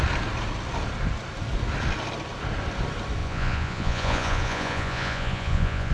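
Wind buffeting the microphone of a camera on a moving dog sled, a steady rough rumble, with the hiss of the sled runners over snow swelling and fading about once a second.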